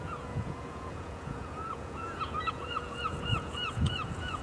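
Waterbirds calling across open water: a few scattered short calls, then a rapid run of them from about two seconds in.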